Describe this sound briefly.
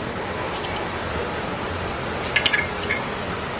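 A handful of faint, sharp metal clicks and taps as a Zippo lighter's insert and case are handled and fitted together.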